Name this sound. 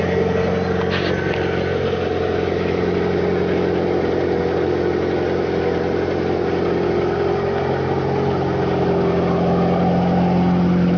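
car engine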